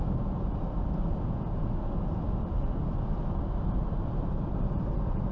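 Steady low rumble of road and tyre noise inside a BMW car's cabin while it cruises at motorway speed.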